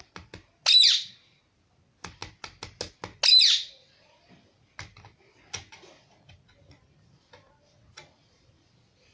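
Indian ringneck parrot giving two loud, shrill squawks about two and a half seconds apart, with runs of quick sharp clicks around and between them.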